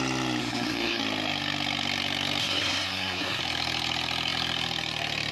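Swaraj 855 tractor's diesel engine labouring under heavy load as it drags a loaded sand trolley up a sandy bank. The engine note rises briefly, then sags as it lugs, holds steady, and drops a little further about three and a half seconds in.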